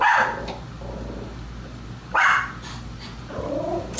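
A man drinking a glass of beer, with two short, rough throat sounds about two seconds apart, the loudest things heard; a faint sound and a click follow near the end.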